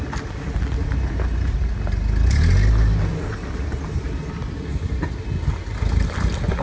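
Jeep engine running at low crawling speed on a rocky trail, swelling louder about two and a half seconds in, with scattered knocks and clunks of tyres over rock.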